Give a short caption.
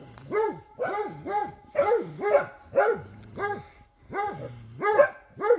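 Hunting dog baying at a wild boar.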